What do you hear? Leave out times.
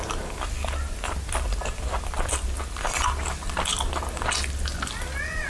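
Close-miked biting and chewing of a sauce-coated chicken piece: a dense, irregular run of quick mouth clicks and smacks over a steady low hum.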